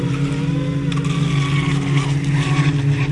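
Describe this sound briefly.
WLtoys WL913 brushless RC speedboat running on a 4S lipo.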